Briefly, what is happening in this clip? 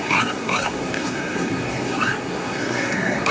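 Budgerigar flock chirping, short calls that sweep up and down in pitch: a few scattered ones.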